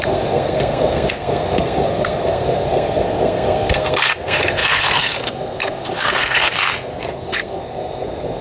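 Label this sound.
RC excavator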